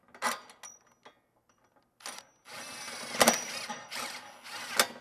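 Cordless impact driver running a body bolt up into a steel rock slider: a short burst about half a second in, then a longer run of about two seconds from near the middle, loudest as it drives the bolt home, and a sharp click near the end.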